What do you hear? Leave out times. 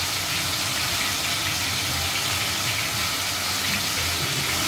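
Batter-coated Nendran banana pieces deep-frying in a wok of hot oil: a steady, loud sizzle of the oil bubbling around them.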